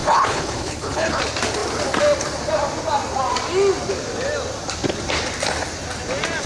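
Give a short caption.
Skateboards rolling on a concrete skatepark, with sharp clacks of boards and wheels hitting the concrete scattered throughout. People talk in the background.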